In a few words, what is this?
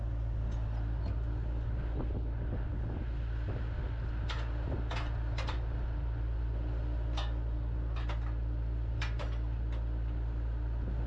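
engine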